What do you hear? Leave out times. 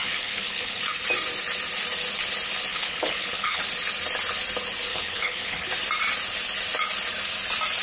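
Chopped onions, tomatoes and vegetables sizzling in hot oil in an aluminium pressure cooker, a steady frying hiss, while a steel spatula stirs them, clicking and scraping against the pot.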